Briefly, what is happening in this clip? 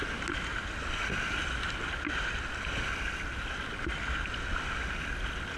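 Kayak out on the water: steady water and wind noise, with occasional sharp knocks and splashes at irregular intervals.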